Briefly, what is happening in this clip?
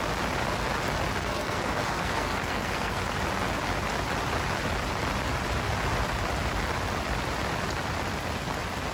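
Heavy rain falling steadily, a dense even hiss of drops on hard surfaces.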